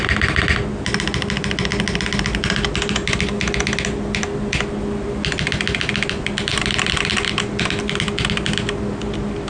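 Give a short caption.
Monokei x TGR Tomo keyboard with hand-lubed Geon Clear switches on an aluminum plate, no foam, clacking. First come separate presses of the modifier and stabilized keys.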